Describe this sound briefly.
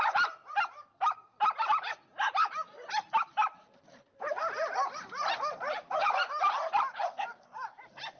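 Dogs barking in fast runs of short barks.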